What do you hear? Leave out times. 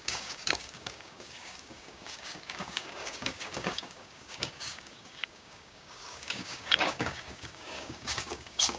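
Small Maltese and shih-tzu pups wrestling in play with a black puppy.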